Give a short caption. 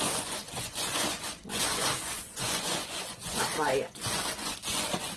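Tissue paper rustling and crinkling as it is spread and pressed down into a cardboard box.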